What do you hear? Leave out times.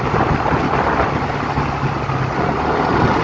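A vehicle driving along a paved road: steady engine and road noise with wind on the microphone.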